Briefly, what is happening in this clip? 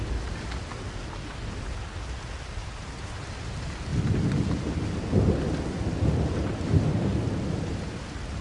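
Steady rain with thunder rumbling over it.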